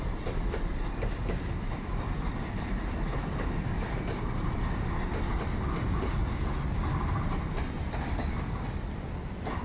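Loaded container flatcars of a freight train rolling past at close range: a steady rumble of steel wheels on the rails, with irregular clicks as the wheels cross rail joints.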